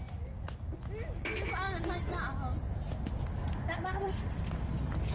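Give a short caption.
Children's voices calling out in short bursts during an outdoor game, with light footsteps and scattered small taps over a steady low background rumble.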